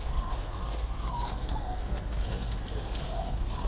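Weimaraner puppies whining in play, a run of short high-pitched wavering cries, over the crackle of dry leaves under their paws.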